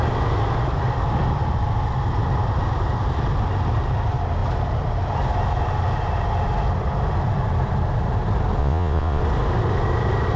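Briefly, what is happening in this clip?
Motorcycle on the move in city traffic: a steady low rumble of engine, wind and road noise, with the engine note drifting gently up and down in pitch a few times.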